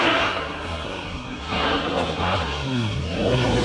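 Motocross dirt bike engine revving up and down under throttle, its pitch climbing steeply just before it cuts off abruptly near the end.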